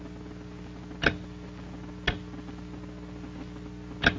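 Telegraph key being worked: three sharp clicks, unevenly spaced, as an operator sends a message. A steady low hum runs underneath.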